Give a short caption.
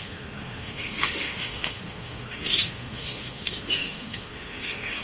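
Chickens clucking off and on in short, separate calls.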